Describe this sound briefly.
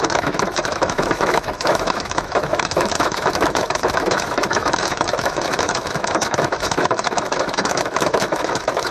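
Heavy rain drumming on a car's roof and windscreen, heard from inside the car.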